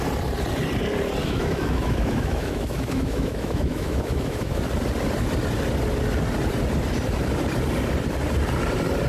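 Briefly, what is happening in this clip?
Loud, steady wind rumble buffeting a bicycle-mounted camera's microphone while riding, mixed with city street traffic.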